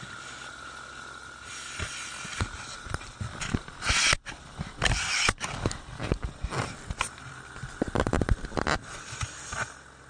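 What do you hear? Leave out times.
Magni M16 autogyro's engine running steadily at low power, with a steady high whine, muffled as if through a camera case.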